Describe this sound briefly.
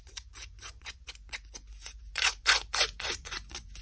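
Scissors cutting paper in many quick snips.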